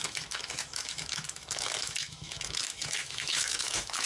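Clear plastic wrapper of a scrapbook paper pad crinkling and crackling as it is handled and pulled open, in dense irregular crackles with a short lull about halfway through.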